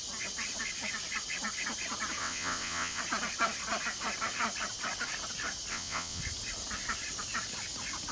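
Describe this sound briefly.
Ducks softly calling and shuffling about, over a constant high-pitched hiss.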